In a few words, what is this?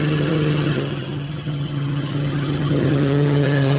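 excavator engine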